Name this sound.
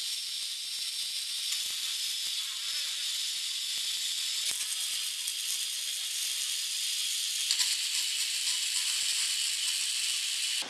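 welder, bench vise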